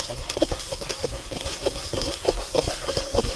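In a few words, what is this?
footsteps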